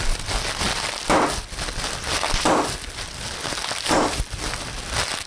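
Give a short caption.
Bubble wrap being crinkled.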